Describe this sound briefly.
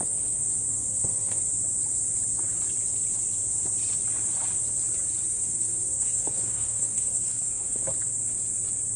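Steady high-pitched drone of a summer insect chorus.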